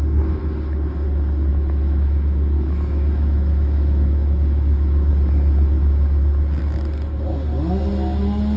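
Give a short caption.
Bandit Intimidator brush chipper's engine running with a steady low rumble.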